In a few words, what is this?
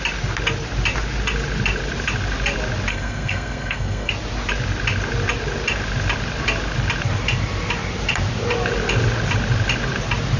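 ticking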